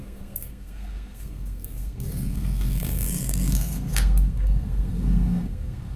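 Plastic protective film being peeled off a new smartphone's screen by hand, rustling and crinkling, with a few brief crackles.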